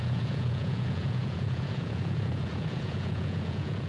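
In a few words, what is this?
aircraft engine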